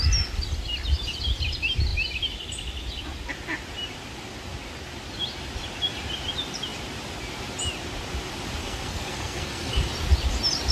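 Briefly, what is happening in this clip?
Mallard ducks quacking.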